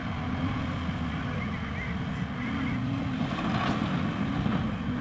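Diesel engine of a JCB tracked excavator running steadily while it works, a low even hum with a brief brighter rasp about two-thirds of the way through.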